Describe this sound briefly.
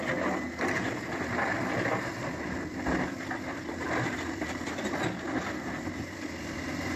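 Hyundai hydraulic excavator's diesel engine running steadily under load, with a thin high whine, while its steel bucket digs through broken rock with irregular knocks, scrapes and clatter of stones.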